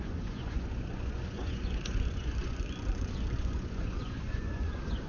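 Outdoor park ambience: a steady low rumble of passing traffic along the park drive, with faint bird chirps here and there.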